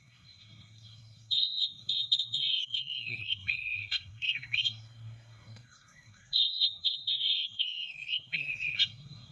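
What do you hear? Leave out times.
Oriental magpie-robin singing. Loud whistled phrases start high and slide downward.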